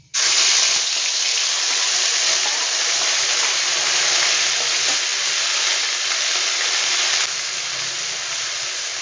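Ginger, green chilli and cumin paste sizzling loudly as it hits hot oil and ghee in a kadai, starting suddenly a moment in. The sizzle eases a little near the end as the paste is stirred with a metal spatula.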